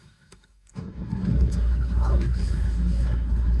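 High-mileage Mercedes diesel engine starting about a second in after its glow plugs have been warmed. It catches within about half a second and settles into a loud, steady low idle. This is a cold start after the car has stood unused for weeks.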